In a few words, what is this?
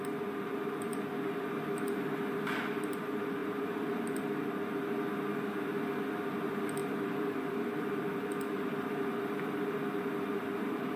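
machine hum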